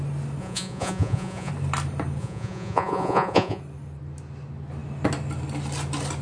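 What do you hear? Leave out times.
Wire balloon whisk beating thin cake batter in a plastic mixing bowl.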